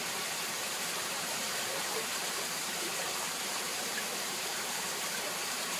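Steady rush of water from a backyard pool's rock waterfall spilling into the pool.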